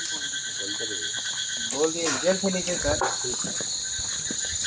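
Crickets and other night insects chirping in a steady, dense, high-pitched chorus. Faint voices come in briefly around the middle, and there are two sharp clicks.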